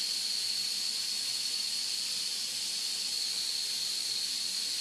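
Steady background hiss with a faint, steady high-pitched whine running through it; nothing else stands out.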